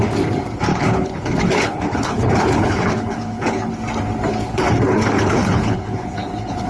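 Tata Hitachi tracked excavator's diesel engine running under load while its bucket digs into rocky soil, with several loud scrapes and knocks of steel on stone. A steady whine comes in near the end.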